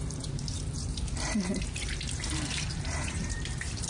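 Water dripping and trickling, with light irregular clicks. A brief low voice-like sound comes about one and a half seconds in.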